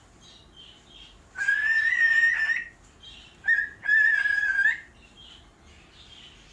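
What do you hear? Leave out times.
Pet cockatiels whistling and calling in a string of short phrases with pauses between: some clear whistled notes, others scratchier.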